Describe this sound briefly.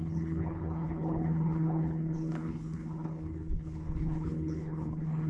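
Boat motor running with a steady hum that holds one pitch.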